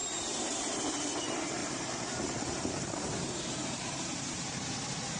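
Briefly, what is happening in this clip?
Airliner emergency evacuation slide deploying.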